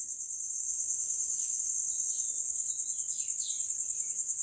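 A cricket trilling steadily: a quiet, high-pitched, fast-pulsing note. About halfway through come a few faint squeaks of a marker writing on a whiteboard.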